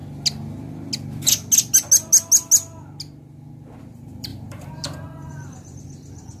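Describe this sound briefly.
Velvet-fronted nuthatch calling.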